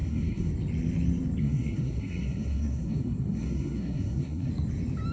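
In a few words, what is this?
monkey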